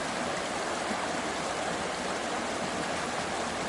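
Small mountain creek running, a steady, continuous rush of flowing water.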